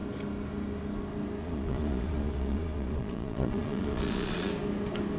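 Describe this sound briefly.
Steady low hum of a running motor, with a deeper rumble that comes and goes.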